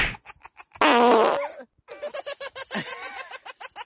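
A man laughing hard in quick bursts, with a loud drawn-out blast about a second in.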